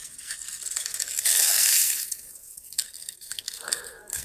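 Dehydrated kale and broccoli leaves crackling and crunching as they are gathered and crushed by hand into flakes, loudest in a burst of about half a second, one and a half seconds in.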